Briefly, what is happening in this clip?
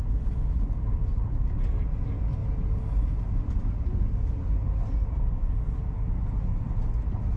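Steady low rumble of a high-speed train running along the line, heard from inside the passenger car, with a faint steady hum over it.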